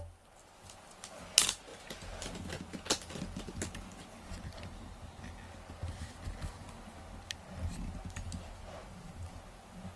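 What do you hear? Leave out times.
Scattered sharp clicks and taps.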